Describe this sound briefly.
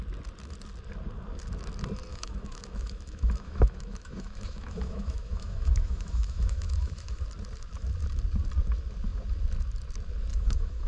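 Wind rushing over the microphone and a snowboard sliding and scraping over snow on a downhill run, a steady low rumble with hiss.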